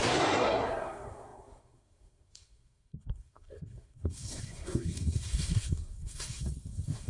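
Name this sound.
rifle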